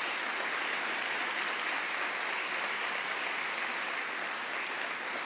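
A large seated audience applauding steadily, many hands clapping at once, at the close of a speech.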